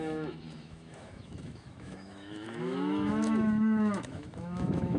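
Cattle mooing: one long moo at the start, then a louder, longer one about two seconds in, and more lowing near the end.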